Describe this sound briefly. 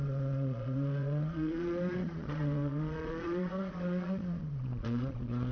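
Volvo drift car's engine revving up and down under throttle while sliding on a wet track, heard from inside the windowless cabin. The pitch rises and falls over and over as the throttle is worked, with a few sharp dips in revs.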